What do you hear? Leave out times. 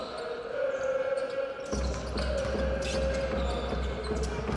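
Basketball game sound in an arena: a ball being dribbled on the hardwood court, with voices in the hall.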